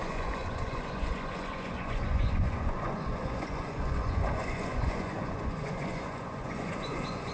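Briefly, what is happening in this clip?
Worx Landroid robotic lawn mower's electric motors whirring steadily as it drives along the lawn edge.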